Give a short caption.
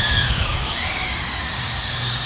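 Arrma Felony RC car's twin brushless electric motors whining, the pitch rising and falling again and again as the car speeds up, slows and drifts, with its tires scrubbing and sliding on asphalt.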